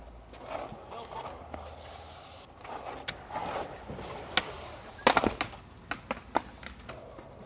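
Skateboard wheels rolling and grinding along the top edge of a stone ledge, then several sharp clacks of the board about four and a half to six and a half seconds in, the loudest near the middle of that run.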